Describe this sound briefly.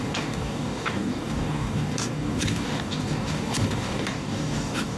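A broad flat hoof knife cutting and shaving a donkey's hoof horn.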